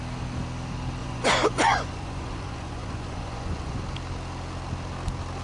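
BMW motorcycle engine running steadily on the move, with a constant drone and road noise. About a second in, the rider gives two short, loud coughs close to the microphone.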